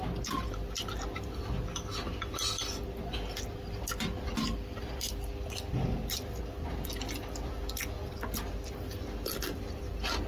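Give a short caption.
Close-miked eating: chewing with many sharp wet mouth clicks and smacks while noodles and fish are eaten, with chopsticks clicking against a porcelain bowl. A faint steady hum runs underneath.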